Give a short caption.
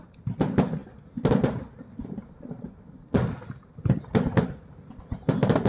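Aerial fireworks shells bursting.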